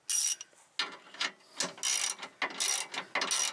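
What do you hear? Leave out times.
Hand ratchet wrench clicking in quick back-and-forth strokes, running in bumper mounting bolts.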